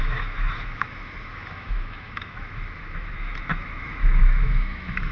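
Can-Am ATV engines idling: a low, uneven rumble with a few faint clicks and a brief swell about four and a half seconds in.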